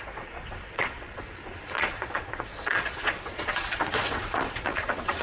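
A bundle of long wooden tongue-and-groove boards being carried, the boards knocking and clattering against each other in irregular short knocks, the loudest about two and a half seconds in.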